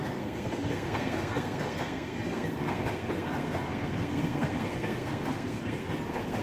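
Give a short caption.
A passenger express train of LHB coaches running through the station at speed behind an electric locomotive: a steady loud rumble with the clickety-clack of wheels over rail joints as the coaches pass.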